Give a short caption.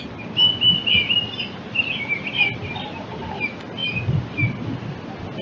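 Eastern bluebirds calling.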